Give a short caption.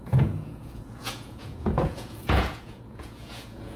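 Kitchen handling sounds: a few sharp knocks as things are set down and moved.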